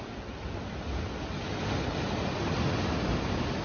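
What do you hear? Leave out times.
Sea waves breaking and washing over dark boulders and a pebble shore.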